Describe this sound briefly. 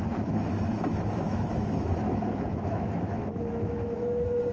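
Steam train of the Isle of Man Railway, hauled by the 1910 tank locomotive No.13 Kissack, running along the track with a steady rumble and wheel clatter that grows louder.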